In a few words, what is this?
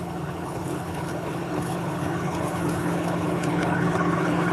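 robotic lawn mower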